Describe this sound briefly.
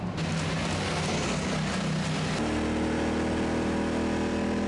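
Polaris ATV engines running.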